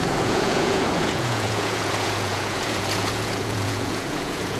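Rushing white water of river rapids, a steady even wash, with a low steady hum underneath.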